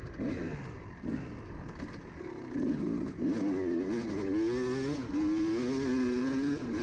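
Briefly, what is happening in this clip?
Kawasaki KX250 two-stroke dirt bike engine being ridden, loud, its pitch rising and falling over and over as the throttle is opened and closed.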